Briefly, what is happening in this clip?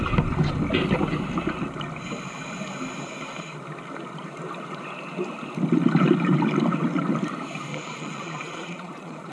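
Scuba diver breathing through a regulator underwater.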